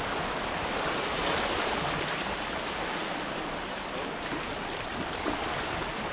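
Small waves washing and foaming over the granite boulders of a jetty, a steady surge of surf with no single splash standing out.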